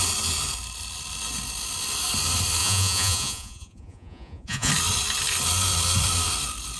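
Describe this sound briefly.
Clockwork spring motor of a 1950s Alps "Mr. Robot The Mechanical Brain" tin wind-up robot, whirring as it walks.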